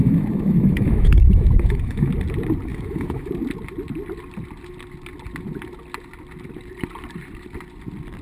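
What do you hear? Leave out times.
Underwater sound heard through a submerged camera housing.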